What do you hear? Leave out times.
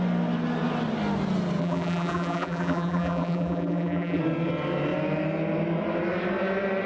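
Three Focus midget race cars lapping an oval, their four-cylinder engines revving up along each straight and dropping off into the turns.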